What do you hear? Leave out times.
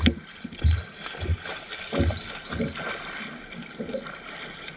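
Shallow river riffle rushing steadily, with irregular close knocks and thumps over it.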